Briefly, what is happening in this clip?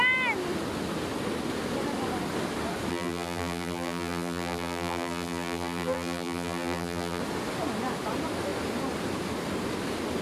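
Steady rushing of waterfall water cascading over rocks.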